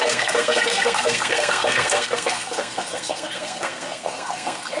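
Water running and splashing steadily in a turtle tank, growing quieter after about three seconds.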